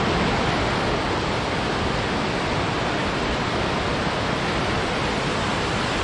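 Waterfall and cascading mountain stream rushing steadily, an even wash of water noise that starts abruptly right at the beginning and holds at a constant level.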